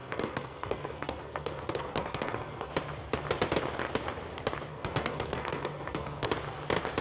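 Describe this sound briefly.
Fireworks display.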